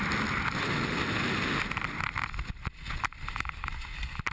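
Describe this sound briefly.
Freefall airflow blasting over a helmet-mounted camera: a loud, steady rush of wind.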